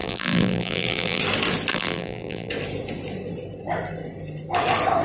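Scattered light clicks and taps of a metal tape measure and marker pen against a PVC pipe while hole positions are marked out, with a quieter stretch in the middle.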